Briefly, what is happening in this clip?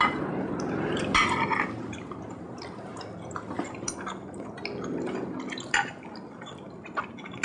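Knives and forks clinking and scraping on dinner plates, a scatter of light metal-on-china clicks with a few louder clinks, over a low steady room hum.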